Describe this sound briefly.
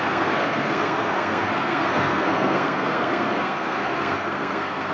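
Tornado-strength wind blowing hard: a loud, steady rushing noise.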